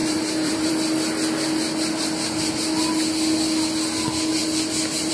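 Street ambience: a steady hum with a shrill, rapidly pulsing chorus of insects over it.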